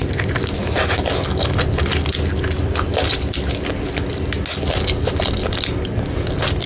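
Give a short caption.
Close-miked eating: biting and chewing pieces of chicken curry on the bone, eaten by hand, with many sharp wet mouth clicks and a few louder bites.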